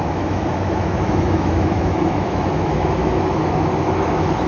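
MTR M-Train electric multiple unit running through a tunnel, heard from inside the passenger car: a steady rumble of wheels on rail with a low hum running under it.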